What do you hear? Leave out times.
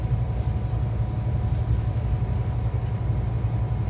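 Cabin noise inside a Scania K360EB4 / Irizar i6 coach on the move: a steady low rumble from the rear-mounted diesel engine and the road, with a faint steady high whine over it.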